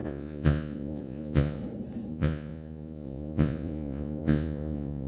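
A basketball bouncing on a concrete driveway: five sharp thuds about a second apart.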